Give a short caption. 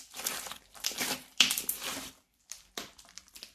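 Crunchy bead-studded slime being squeezed and kneaded by hand, giving dense crackling in bursts.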